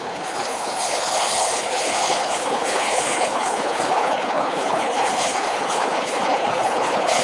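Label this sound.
train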